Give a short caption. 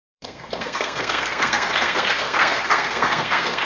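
Audience applauding.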